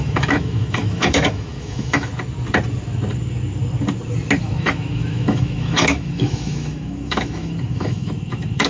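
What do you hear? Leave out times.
Irregular metallic clicks and knocks of hand tools and parts being handled during clutch hydraulic work on the van, a few louder knocks among them, over a steady low hum.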